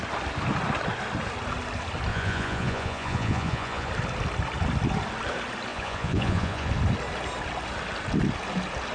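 Water splashing and running at the edge of a stream as a watering can and buckets are dipped and filled by hand. Wind rumbles on the microphone in gusts.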